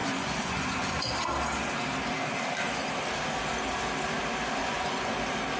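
Toilet running without stopping: water flowing steadily into the bowl because the flush lever is stuck down, a constant leak. A short louder noise about a second in.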